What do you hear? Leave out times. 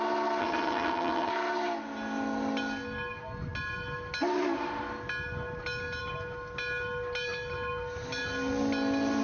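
Steam whistle of a 1918 Baldwin 2-10-0 Decapod steam locomotive sounding several chord blasts.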